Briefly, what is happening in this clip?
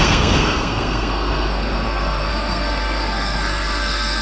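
A Tohoku Shinkansen train, an E2-series Hayate coupled to an E3-series Komachi, passing through the station at speed.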